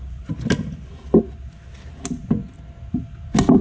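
A handful of sharp knocks and thuds as a plastic HDPE mold with a cured epoxy board inside is set down and shifted on wooden beams, the loudest near the end.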